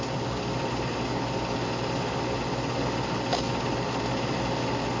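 Film projector running steadily, with a low hum underneath and one small click about three and a half seconds in.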